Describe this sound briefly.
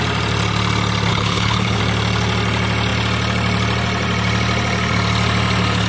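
VST Shakti 9045 DI tractor's diesel engine running steadily while pulling a tine cultivator through soil.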